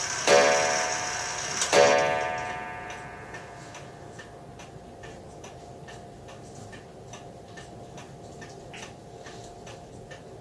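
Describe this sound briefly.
E. Ingraham eight-day wall clock striking the hour on its coiled wire gong.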